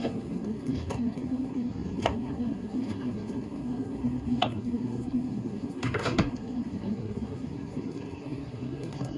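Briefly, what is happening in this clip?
Kitchen knife cutting a green bell pepper on a wooden cutting board.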